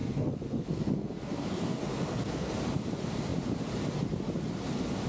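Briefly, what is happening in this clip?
Steady rush of the Niagara River's falling and tumbling water, with wind buffeting the microphone.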